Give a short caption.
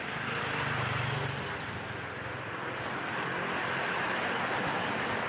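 Street traffic.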